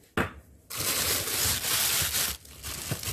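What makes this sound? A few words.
plastic bag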